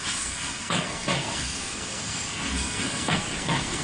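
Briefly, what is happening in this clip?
Odakyu 8000 series electric train passing, its wheels knocking over rail joints in pairs of sharp clacks as each bogie crosses, over a steady running rumble.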